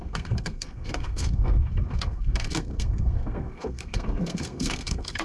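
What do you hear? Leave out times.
Gusty wind rumbling on the microphone, with irregular sharp clicks and splashes of water.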